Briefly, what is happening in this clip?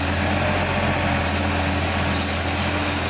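Sonalika DI-50 RX Supreme tractor's diesel engine running steadily under load while it pulls a rotary tiller through dry field soil. It grows louder as the tractor comes closer.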